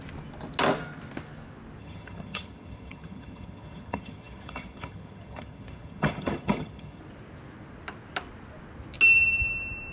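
Scattered knocks and clicks from a fat-tire e-bike being handled and mounted, the loudest a thunk about half a second in. Near the end comes one sharp, bell-like ding that rings on and fades over about a second.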